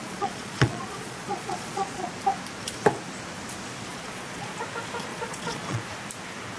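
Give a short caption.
Chickens clucking in short bursts over a steady background hiss.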